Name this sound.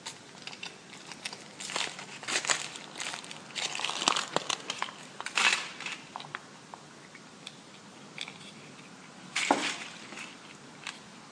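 foil wrapper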